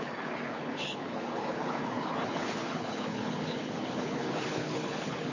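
A truck engine running steadily: a low, even drone with a steady hum that grows a little stronger about a second in.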